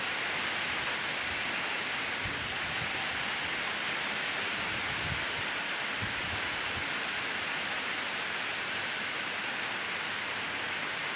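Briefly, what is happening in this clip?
Heavy hurricane rain pouring steadily, a constant hiss of rain.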